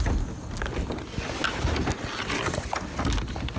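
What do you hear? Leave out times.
Handling noise from a phone as a person clambers in through a house window.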